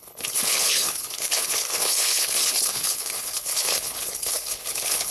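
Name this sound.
wrapping paper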